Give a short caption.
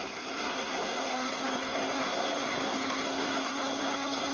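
Benchtop drill press running steadily with a small bit drilling a hole in a thin wooden board.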